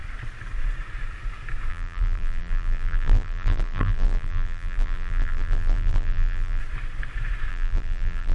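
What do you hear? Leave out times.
Mountain bike rolling over rocky dirt singletrack: a steady rumble of wind on the microphone, with scattered knocks and clatter as the tyres and bike hit rocks and bumps.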